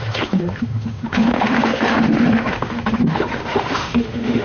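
Shallow water splashing and sloshing beside a small canoe, with one sharp knock a little over three seconds in.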